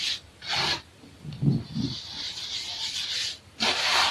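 Hands rubbing and crumbling a pile of baking soda powder: a steady grainy crunching hiss, with two louder scrunching bursts about a second in and near the end, and a couple of short, dull thumps around two seconds in.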